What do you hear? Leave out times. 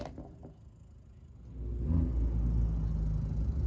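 A BMW coupe's exhaust crackles with a quick run of sharp pops just after a rev.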